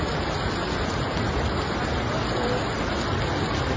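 Steady rushing noise of heavy rain and muddy floodwater running fast down a city street.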